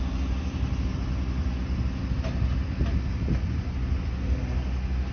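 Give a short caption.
Fire truck diesel engine running steadily at a fast idle: a loud low drone with a steady hum.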